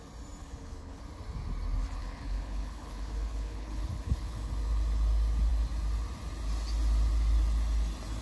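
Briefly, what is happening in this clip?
Passenger train running, heard from inside the carriage.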